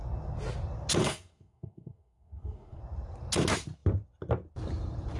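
Pneumatic nail gun firing twice into plywood riser pieces, two sharp shots about two and a half seconds apart, followed by a couple of lighter knocks.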